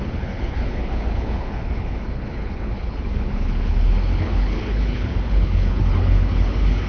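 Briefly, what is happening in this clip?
Open-top double-decker sightseeing bus driving through city traffic: engine and road noise.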